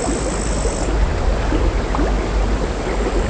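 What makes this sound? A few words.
cricket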